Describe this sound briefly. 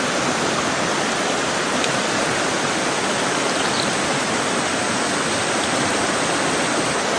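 River water rushing steadily over a rocky, shallow bed.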